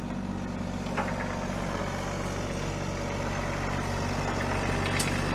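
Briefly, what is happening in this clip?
Kubota mini excavator's diesel engine running steadily under work as the machine clears brush and saplings, with a few sharp knocks from the bucket working the brush.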